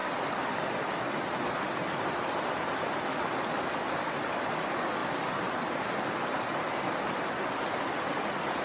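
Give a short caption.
Shallow stream running over rocks: a steady rush of water.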